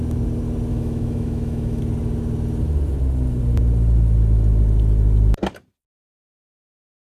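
Dodge Charger's engine running with a deep, steady rumble that grows louder about halfway through, then cuts off abruptly with a short click about five and a half seconds in.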